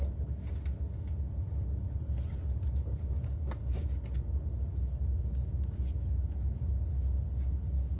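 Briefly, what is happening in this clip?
Steady low rumble inside the passenger car of an ICE high-speed train running at speed, with a few faint clicks now and then.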